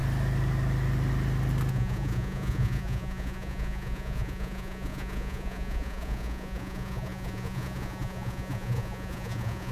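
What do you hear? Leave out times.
Roto Sieve rotary drum screen running with a steady low machine hum from its drive, over a constant rush of abattoir wastewater passing through the screen.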